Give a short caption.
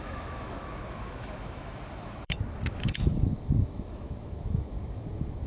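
Outdoor ambience of steady distant traffic hum.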